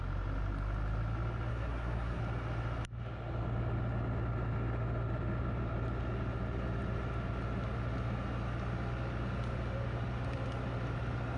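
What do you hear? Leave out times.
Diesel engine of a loaded log truck running steadily under load as it crawls up a muddy slope, with a steady whine above the low engine note.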